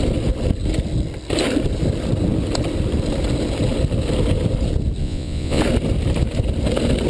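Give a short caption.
Mountain bike descending fast on a rough dirt trail.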